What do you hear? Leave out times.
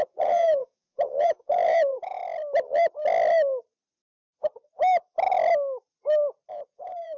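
Spotted dove cooing, a dense, loud string of repeated coo phrases. Between phrases the sound drops to dead silence.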